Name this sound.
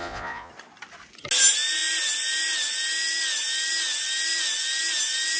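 mitre saw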